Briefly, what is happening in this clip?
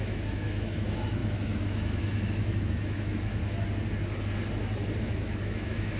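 Supermarket background noise: a steady low mechanical hum with no breaks, with faint distant voices.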